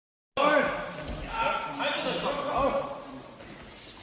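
Dead silence for about half a second, then voices shouting start abruptly, loudest at first and fading toward the end.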